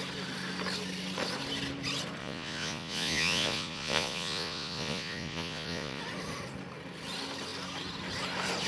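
Radio-controlled scale monster trucks racing on a dirt track: motors whining, rising in pitch about three seconds in, with several sharp knocks around the middle. A steady low hum runs underneath.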